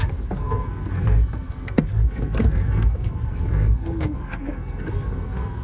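Wind buffeting the microphone on an open aluminium boat, with scattered knocks and clatter of rope and gear as a crab pot line is hauled up over the side by hand. A faint steady high whine runs underneath.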